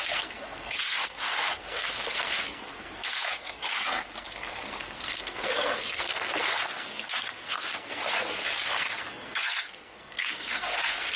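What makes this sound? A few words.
water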